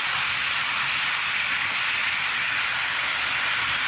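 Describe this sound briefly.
HO scale model freight train running past close by: a steady hiss of metal wheels rolling on the track.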